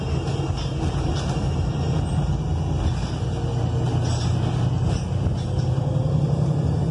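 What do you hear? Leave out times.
Inside an ENC Axess city bus under way, its Cummins Westport L9N natural-gas engine and Voith automatic transmission running with a steady low drone. A faint whine rises and falls in pitch with road speed, with scattered light rattles.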